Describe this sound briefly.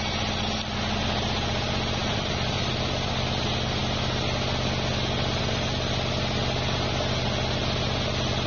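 Bandsaw mill running steadily while boards of durian wood are fed through its blade: a continuous machine hum with a steady rushing noise of the cut.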